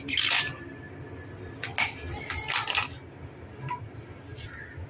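Ice cubes dropped into glasses of green mango sharbat, clinking against the glass: a few sharp clinks, the sharpest about two seconds in.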